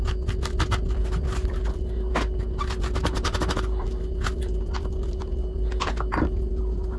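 Metal spoon scraping seeds and stringy pulp out of a raw spaghetti squash half: a quick, irregular run of soft scrapes and clicks, over a faint steady hum.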